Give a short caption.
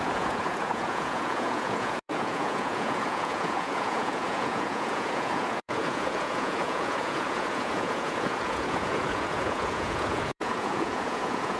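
Shallow rocky river rushing steadily over a small cascade, a constant wash of water noise.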